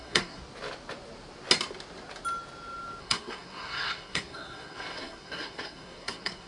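Turkish ice cream vendor's long metal paddle clacking against steel serving tubs and lids: a string of sharp metallic clacks at irregular intervals, a few of them followed by a brief high ringing tone.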